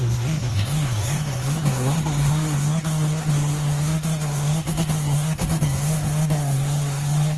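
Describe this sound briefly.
Ford farm tractor's diesel engine running flat out while pulling a weighted sled.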